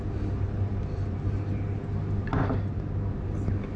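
A single sharp clink of kitchenware about two and a half seconds in, a plate or the stainless steel pot being knocked as they are handled, over a low steady hum.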